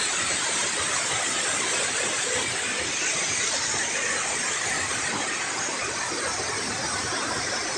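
Steady rushing of river water pouring over a spillway into the foaming pool below, an even unbroken roar of falling water.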